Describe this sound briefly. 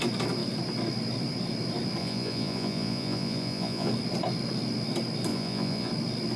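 A few light clicks and taps of wires being handled at a metal electrical junction box.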